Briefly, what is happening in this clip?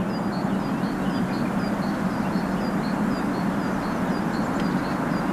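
Small birds chirping in short, repeated calls over a steady distant rumble that slowly grows louder.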